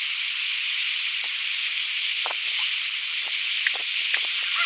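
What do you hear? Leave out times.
Steady high hiss of outdoor background noise.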